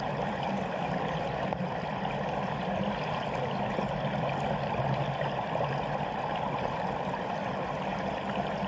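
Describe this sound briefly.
Spring-fed river water flowing past a camera submerged in the current, a steady, muffled rushing. A few brief low knocks break through.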